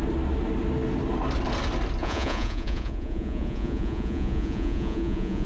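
Ropeway gondola cabin running along its cable: a steady low rumble with a faint steady hum, and a louder burst of noise between about one and two and a half seconds in.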